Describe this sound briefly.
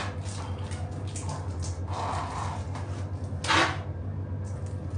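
Handling noises as a tubular tire is worked onto a carbon rim and the plastic backing film is pulled off the gluing tape: scattered rustles and rubs.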